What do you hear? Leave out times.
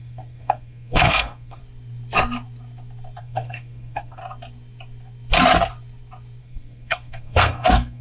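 Razor blade scraping and picking at the cured epoxy finish of a fishing rod to cut out a decal's edges: scattered sharp clicks and short scrapes, a handful louder than the rest.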